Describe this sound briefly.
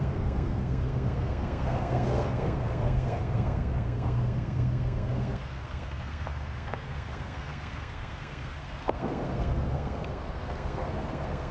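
Cycling noise: wind rushing over the microphone with a heavy, uneven low rumble.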